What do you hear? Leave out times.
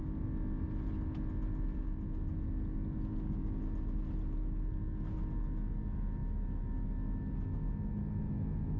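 Airbus A330-200 jet engines heard inside the passenger cabin while the airliner moves along the ground: a steady, loud hum with a constant whine over it.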